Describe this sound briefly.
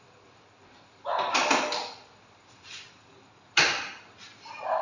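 Teak wood folding garage door panels being pushed along their overhead track.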